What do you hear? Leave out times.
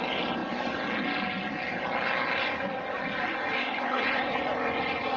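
Single-engine propeller aerobatic plane droning overhead.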